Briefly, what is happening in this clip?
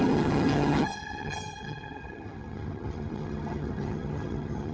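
R32 subway train pulling into an underground station: a loud, dense rumble that builds as it approaches.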